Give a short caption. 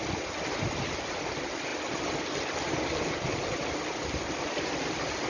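Hail and heavy rain falling on paving and parked cars: a steady, dense hiss with no let-up.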